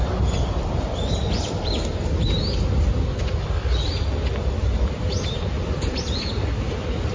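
Small birds chirping: short, quick notes, each rising or falling in pitch, repeated several times, over a steady low rumble of wind and ambient hum.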